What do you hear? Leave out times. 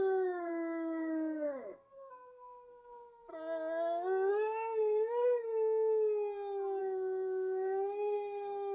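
Wolves giving low-throated, subdued howls to each other.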